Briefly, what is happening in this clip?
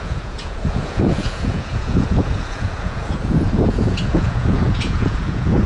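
Wind blowing on the microphone, a low rush that rises and falls in gusts.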